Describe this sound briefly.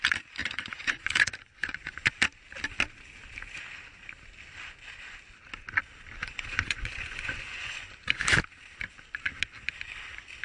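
Skis scraping and sliding over snow on a downhill run, a steady rasping hiss broken by many sharp clicks and knocks.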